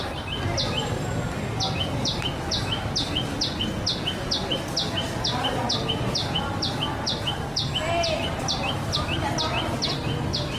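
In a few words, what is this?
bird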